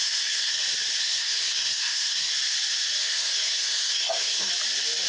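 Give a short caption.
Steady high-pitched hiss.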